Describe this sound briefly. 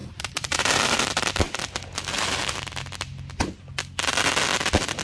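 A 27-shot 500 g firework cake firing.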